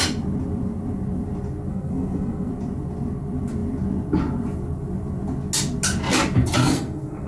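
Steady low rumble of a BLS RBDe 566 multiple-unit train running along the line, heard from inside the driver's cab. Sharp knocks cut across it: one at the start, one about four seconds in, and a quick cluster of four around five and a half to six and a half seconds in.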